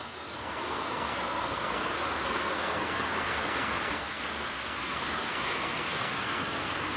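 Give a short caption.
Tank cars of a freight train rolling past on steel wheels, with a steady rumble and clacking as the wheels pass over the rails.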